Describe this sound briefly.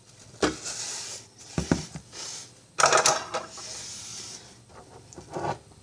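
Dishes and utensils clattering and clinking on a kitchen counter as they are handled and cleared away, with some scraping and rubbing between the knocks.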